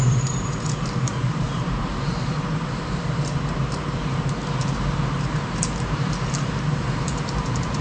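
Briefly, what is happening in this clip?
Steady low background hum.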